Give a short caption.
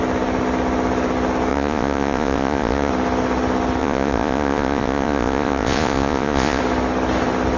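Steady electric machinery hum made of several even tones, running throughout.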